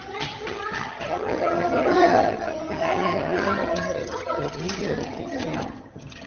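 Overlapping chatter of several children and young people talking at once, no single voice clear.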